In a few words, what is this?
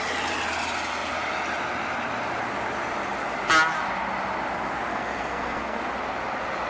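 truck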